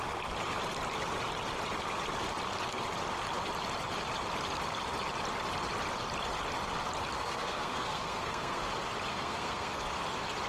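Running water of a stream, a steady even rushing.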